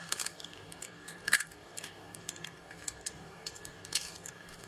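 Eggs being cracked open and emptied into a pot of milk: a run of sharp eggshell cracks and crunches, the loudest about one and a half seconds in and another near four seconds.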